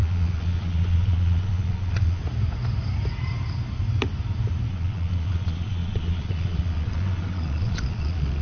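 Steady low rumble of wind buffeting the microphone outdoors, with a few sharp clicks, the clearest about four seconds in.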